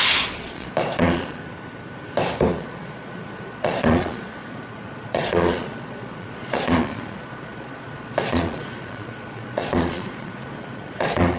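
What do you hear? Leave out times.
Kitchen knife cutting folded noodle dough into strips, each stroke ending in a knock on the wooden cutting board.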